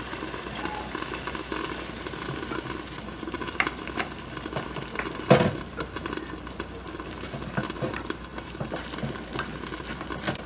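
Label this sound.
sizzling pan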